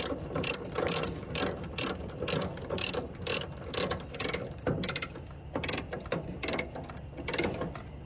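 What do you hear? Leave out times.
Ratchet chain binder being cranked.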